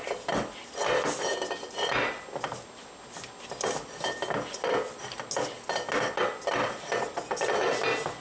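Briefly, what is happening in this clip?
A utensil scraping and knocking against a stainless steel mixing bowl as a stiff, shaggy bread pre-ferment is stirred to work in the dry flour.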